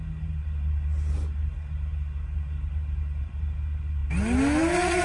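Low wind rumble on the microphone, then about four seconds in a DJI Mavic Air's motors spin up for takeoff: a sudden whine that rises in pitch and then settles, with propeller hiss.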